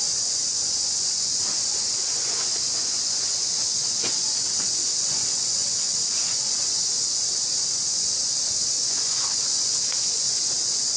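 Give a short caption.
Steady high-pitched insect chorus, unbroken throughout, with a few faint scattered ticks and rustles.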